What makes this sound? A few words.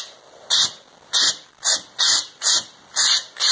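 spray can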